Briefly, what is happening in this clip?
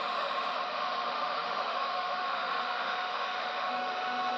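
Electric hydraulic pump of an RC Liebherr 956 excavator model running with a steady whirring whine.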